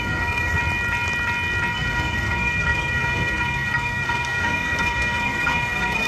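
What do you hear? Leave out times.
Railroad crossing warning bell ringing steadily over the low rumble of slow-rolling autorack freight cars, which come to a stop at the crossing.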